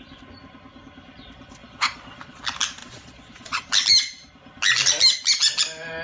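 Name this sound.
parrot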